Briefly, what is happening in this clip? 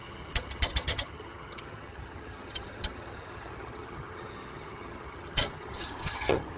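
Steel tape measure rattling and clicking in irregular bursts as it is handled and held against a wooden clock case.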